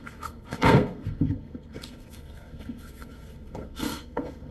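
Paper tissue pulled from a pocket pack and rustling, with one sharp knock about a second in, the loudest sound; a short rustle about four seconds in as the tissue is wiped across the face.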